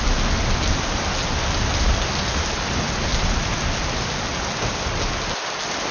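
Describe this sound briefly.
Thunderstorm: steady rain with rolling thunder.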